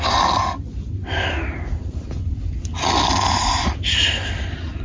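A person imitating snoring: two slow cycles, each a rasping snore in followed by a breath out that falls in pitch.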